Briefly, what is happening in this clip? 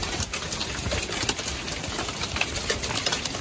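Hail falling hard, a dense clatter of hailstones striking car bodies, roofs and the ground.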